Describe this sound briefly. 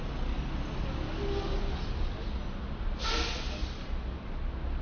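City street traffic: a steady low rumble of engines.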